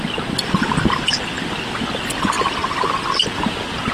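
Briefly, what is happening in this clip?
Colour pencil tip scratching and tapping on paper as dots are dabbed on, heard as a soft rustling hiss with scattered sharp ticks and a few dull knocks against the table.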